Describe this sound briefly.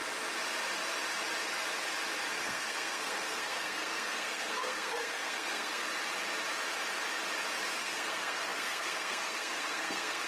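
A bee vacuum running steadily, a constant rushing motor noise with a faint hum.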